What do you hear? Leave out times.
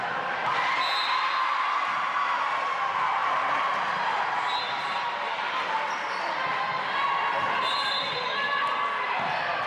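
Volleyball being played in a large indoor sports hall: the ball being served, passed and hit, with players calling out and cheering and a steady din of many voices around the hall.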